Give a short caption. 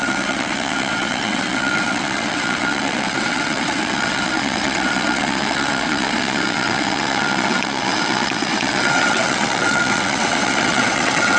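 Komatsu PC78US-6 mini excavator's four-cylinder turbo diesel running, with its travel alarm beeping in a steady, even rhythm as the machine tracks.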